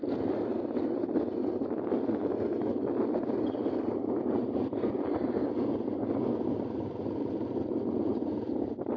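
Steady rush of wind and road noise while riding on a motorbike, with the motorbike's engine running underneath.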